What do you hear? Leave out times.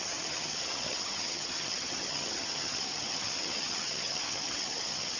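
Steady rain falling, a continuous even hiss with no breaks.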